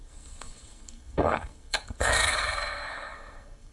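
A man's satisfied, raspy gasp of breath after downing a shot of soju. It starts suddenly about two seconds in and fades away over about a second and a half.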